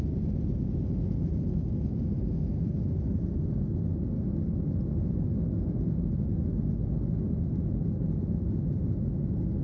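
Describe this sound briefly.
Jet airliner cabin noise during the climb after takeoff: the engines and airflow make a steady, deep rumble, heard from inside the cabin.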